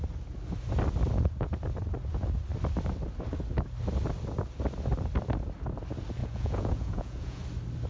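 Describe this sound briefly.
Boat running through a rough sea in strong wind.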